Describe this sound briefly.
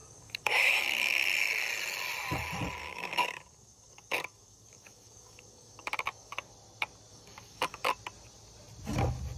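Cordless angle grinder grinding an overhanging plastic piece flush with a plastic milk crate. It makes two short runs.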